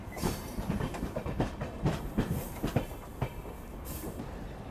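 Passenger train coach wheels clattering over rail joints and points, an irregular run of knocks over a steady rumble, heard from an open doorway. A short hiss comes about four seconds in.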